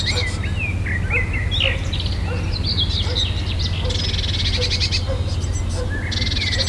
Winkhauser Tal, Deutschland - essen, winkhauser tal, under trees
Unter Bäumen im Naturschutzgebiet Winkhauser Tal. Der Klang der Vögel an einem sonnigem, leicht windigem Fühlingsmorgen. In der Ferne ein Ambulanzwagen, Hunde und eine vorbeifahrende S- Bahn.
Standing under trees at the nature protection zone winkhauser valley. The sounds of the birds at a mild windy, sunny spring morning.
Projekt - Stadtklang//: Hörorte - topographic field recordings and social ambiences
Essen, Germany